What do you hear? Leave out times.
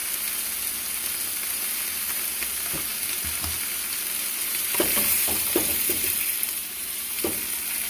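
Fresh spinach leaves sizzling steadily in a hot pot with a little oil and chopped green onion as they begin to sweat out their water.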